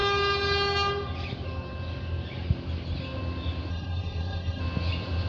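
Horn of an approaching GE UM12C diesel-electric locomotive sounding one long blast that cuts off about a second in. The low, steady rumble of the locomotive's diesel engine follows.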